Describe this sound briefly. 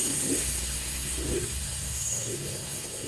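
Air hissing out of a car tire's open valve stem, its valve core removed so the tire deflates. The hiss slowly fades.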